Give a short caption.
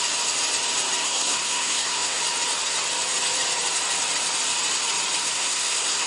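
Large band-saw headrig running and ripping a jackfruit log lengthwise, a steady machine and blade-in-wood noise.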